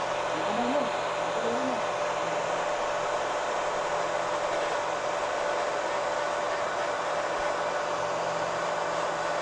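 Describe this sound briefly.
Electric angle grinder running steadily with a constant motor whine, its disc grinding down a metal brake caliper bracket.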